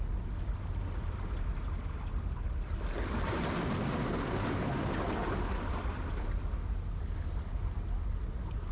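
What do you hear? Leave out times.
Outdoor waterside ambience: a steady low wind rumble on the microphone.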